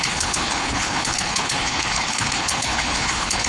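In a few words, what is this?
model train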